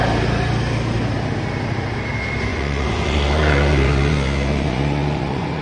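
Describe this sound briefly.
A motor vehicle's engine running past.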